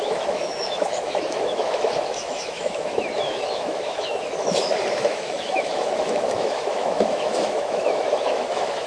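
Elephants wallowing in a muddy waterhole make a steady sloshing of mud and water, while birds chirp in many short, quick calls over it.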